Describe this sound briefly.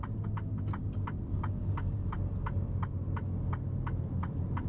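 Truck turn-signal indicator ticking in a quick, even rhythm inside a Mercedes-Benz Actros SLT cab, over the steady low drone of the truck's engine.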